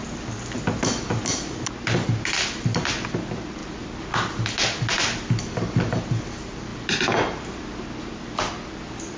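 Wooden rolling pin clicking and knocking against a wooden board as naan dough is rolled out, in irregular clusters of sharp knocks, with a last few clatters near the end.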